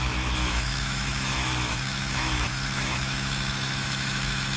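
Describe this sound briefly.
Round-head electric toothbrush running with a steady motor hum as it scrubs loose rust off a Luger P08's steel grip frame, its pitch dipping briefly now and then.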